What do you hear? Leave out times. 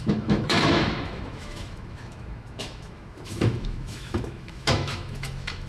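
Screen-exposure unit's lid and a screen frame being handled.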